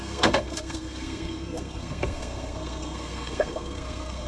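Steady low rumble of wind and water around a small boat with a faint steady hum, and a sharp knock about half a second in followed by a few lighter clicks as a freshly caught red snapper is handled and unhooked.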